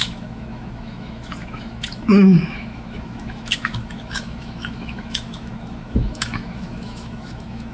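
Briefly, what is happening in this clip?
Close-miked eating sounds: chewing with scattered wet mouth clicks and lip smacks.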